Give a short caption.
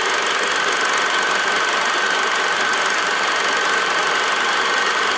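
A film projector running.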